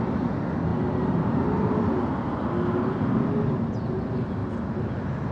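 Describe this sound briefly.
Steady outdoor background noise, like a residential street with distant traffic.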